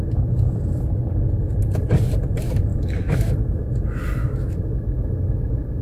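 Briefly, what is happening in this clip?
Low, steady rumble of a car driving slowly, heard from inside the cabin.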